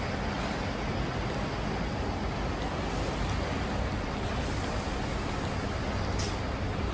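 Steady outdoor ambience at a bus stop: a continuous hiss over a low rumble, with no distinct events.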